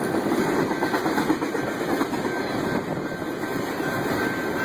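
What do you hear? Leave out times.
Union Pacific mixed freight train's cars rolling past close by at speed: a steady rumble and clatter of steel wheels over the rails. A thin, steady high tone runs through most of it.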